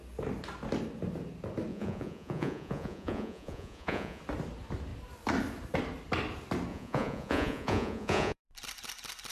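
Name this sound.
footsteps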